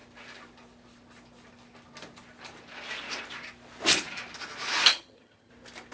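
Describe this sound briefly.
Heavy blackout curtain being hung on a ceiling track: fabric rustling and small clicks as its grommets go onto the hooks of nylon-wheeled carriers.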